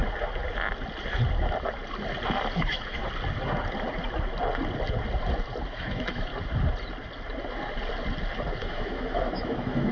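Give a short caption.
Underwater pool sound picked up by a camera below the surface: a steady rushing and gurgling of moving water and bubbles, with scattered small knocks and clicks as players in fins kick and grapple over the goal basket.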